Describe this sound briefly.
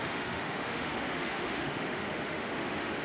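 Steady, loud rush of fast-flowing river water.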